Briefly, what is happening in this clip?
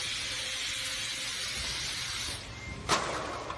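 BG60A-6C square aluminium cup sealing machine's pneumatics letting out compressed air.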